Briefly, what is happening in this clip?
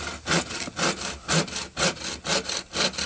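Bow saw cutting into a resin-soaked fatwood stump in quick, steady back-and-forth strokes.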